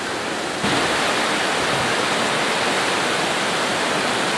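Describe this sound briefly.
River rapids rushing.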